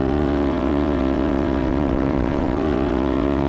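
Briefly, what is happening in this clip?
Yamaha Mio Sporty scooter, bored to 175cc, with a loud aftermarket pipe, running at high revs under hard throttle on the move.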